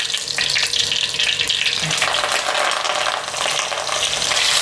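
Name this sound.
frying fish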